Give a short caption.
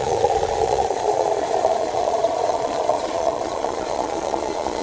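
Radio-controlled scale Hino truck's drive motor and gearbox running steadily with a rattle as it crawls along.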